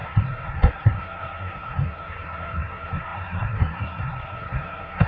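Steady electrical hum with a few high whining tones over an uneven low rumble, broken by a few faint clicks.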